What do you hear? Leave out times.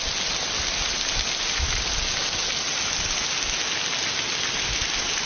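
Thin waterfall falling from the cliff overhead as scattered spray, splashing onto rocks and a pool in a steady, even patter like heavy rain.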